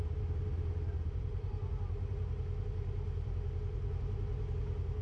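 Side-by-side UTV engine idling steadily, a constant low rumble with no revving.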